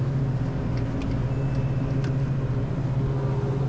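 Steady low hum of refrigerated drink coolers, with a few light clicks of aluminium cans being handled on the cooler shelves about one and two seconds in.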